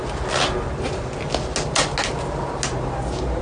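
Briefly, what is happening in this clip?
Scattered sharp clicks and knocks of shelving-unit posts and shelves being handled and fitted together, a few sharp knocks and lighter ticks over a low steady background hum.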